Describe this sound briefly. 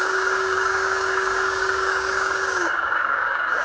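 Whine of a radio-controlled model's small electric motor and gearing running under load, rising and falling in pitch.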